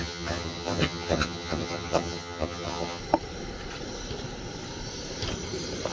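Wooden spatula turning and stirring thick fufu dough in an aluminium pot: irregular knocks and scrapes of the wood against the metal, with a couple of sharper knocks in the middle.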